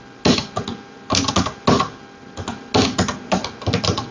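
Typing on a computer keyboard: quiet key clicks in short runs with brief pauses between them.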